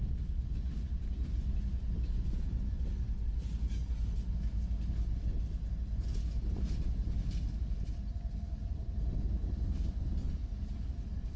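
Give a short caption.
Diesel-electric locomotives of a BNSF coal train, a GE ES44AC and an EMD SD70MAC running as rear distributed power, passing close by: the engines run with a steady low rumble over the sound of wheels on the rails.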